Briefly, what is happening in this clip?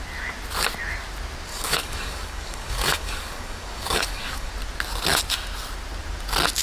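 Kitchen knife chopping zucchini on a wooden cutting board.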